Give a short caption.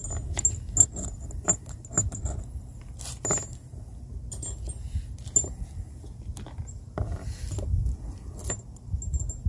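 Irregular light metallic clinks and clicks of small tools and hardware being handled on a workbench, over a low steady hum.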